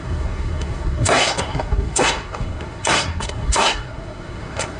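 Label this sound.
hand tool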